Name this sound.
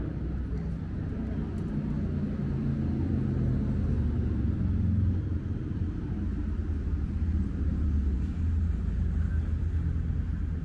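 traffic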